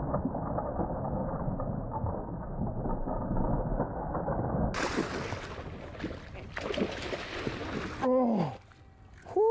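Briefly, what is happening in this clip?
Muffled splashing and thrashing of a hooked musky fighting at the water's surface.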